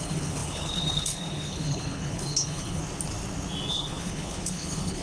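Hot oil bubbling faintly in a pan on a gas burner, with a low steady hum underneath and a few soft clicks.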